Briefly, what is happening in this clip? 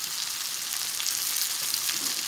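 Lamb chops frying in butter in a cast-iron skillet: a steady sizzle throughout.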